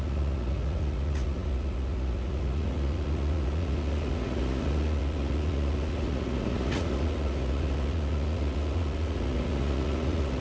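Piper Cherokee 180's four-cylinder Lycoming engine and propeller running at full takeoff power, a steady drone heard from inside the cabin during the climb just after liftoff. Two faint clicks, about a second in and again about halfway through.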